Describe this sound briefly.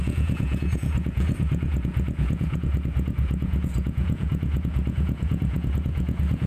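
Kawasaki ER-6f's 649 cc parallel-twin engine through an aftermarket F2Racing dual-muffler exhaust.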